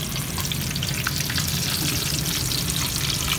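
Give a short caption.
Skewered shrimp and squid balls deep-frying in a wok of hot oil: a steady crackling sizzle made of many small pops.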